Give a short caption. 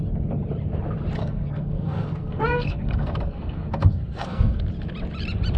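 A few sharp knocks as a plastic cooler lid is worked on an aluminium boat deck.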